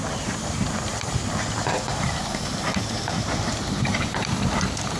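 Horse trotting on a sand arena: soft, muffled hoofbeats, with several sharp clicks standing out about once a second.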